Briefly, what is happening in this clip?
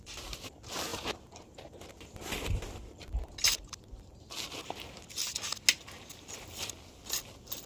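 Tent poles and nylon tent fabric being handled while a tent is pitched: irregular clicks, scrapes and crunches.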